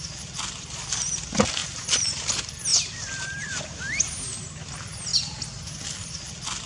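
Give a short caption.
High-pitched animal squeaks.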